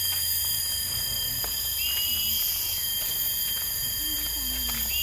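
Steady, high-pitched drone of insects, several unbroken tones at different pitches. A short call that rises and then holds comes twice, about two seconds in and near the end.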